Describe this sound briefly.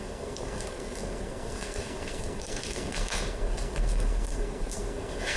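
Hands scooping sticky meat-free sausage meat from a plastic bowl and pressing it onto a sheet of puff pastry on greaseproof paper.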